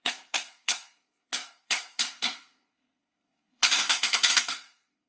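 Handheld wooden clapper toy being worked: sharp wooden clacks in groups of two to five. About three and a half seconds in comes a quick rattling run of a dozen clacks.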